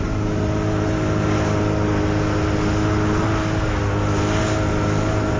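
Small fishing boat's motor running steadily at speed, with water rushing and spraying along the hull.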